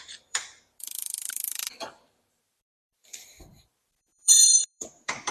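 Ratchet wrench clicking in a fast run for about a second as an engine mount bolt is worked loose, with scattered taps of tools on metal around it. A sharp, ringing metal clink comes about four and a half seconds in.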